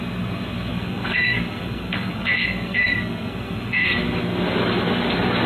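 Microwave oven keypad beeping four times as the cooking time is keyed in. The oven then starts cooking under a heavy load of about 760 W, and a faint steady hum sets in near the end.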